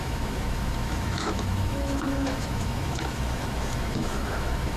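Paring knife cutting through a cucumber on a plastic cutting board: a few soft, scattered clicks and ticks as the blade slices and touches the board, over a low steady hum.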